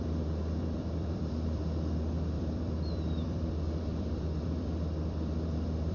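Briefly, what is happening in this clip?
Heavy-equipment diesel engine running at a steady speed.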